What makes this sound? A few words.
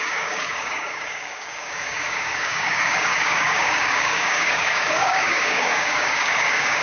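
rain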